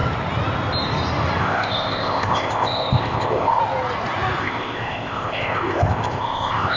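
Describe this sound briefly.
Many overlapping voices of players and spectators in a large sports hall, with volleyball hits and ball bounces and short high squeaks scattered throughout.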